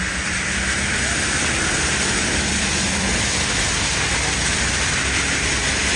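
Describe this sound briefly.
Steady rushing noise of falling water, with a low rumble underneath.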